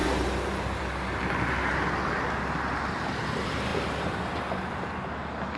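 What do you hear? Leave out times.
Road traffic on a multi-lane street, cars going by one after another.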